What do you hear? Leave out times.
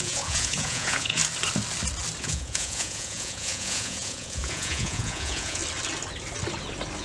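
Hands rubbing marinade into a raw whole duck over a plastic bowl: wet squelching and slapping of the skin and meat, with a plastic glove rustling.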